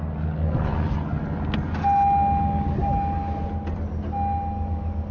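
Newly installed DW65C electric in-tank fuel pump priming when the ignition is switched on: a click about one and a half seconds in, then a loud steady whine over a low hum. The pump is building fuel pressure in the rail.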